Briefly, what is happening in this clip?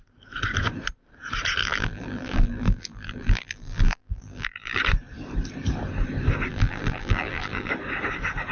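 Stylus scratching and tapping on a pen tablet while handwriting, an irregular run of small clicks and scrapes.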